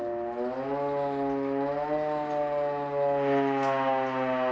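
Hand-cranked air raid siren wailing as its handle is wound slowly, the pitch climbing over the first two seconds and then holding with a slight waver as the cranking speed changes.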